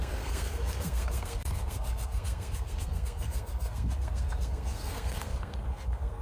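A hand rubbing and scratching a Staffordshire bull terrier's belly, the short fur and the fabric bedding under the dog rustling, with a run of quick scratching strokes early on.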